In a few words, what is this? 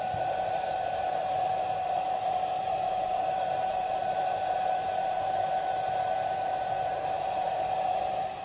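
hair dryer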